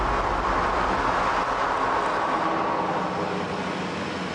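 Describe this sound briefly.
Hypersonic wind tunnel firing: a Mach 6 jet of air rushing through the test section with a loud, steady rushing noise.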